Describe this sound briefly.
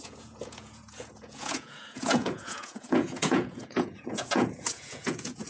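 Irregular knocks, clicks and scraping from a stuck plastic windshield cowl panel being pulled and pried loose by hand.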